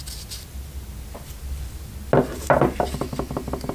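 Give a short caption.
A metal tool scraping and clinking against a Black and Decker D500 drill's aluminium motor housing as caked dust is cleaned out.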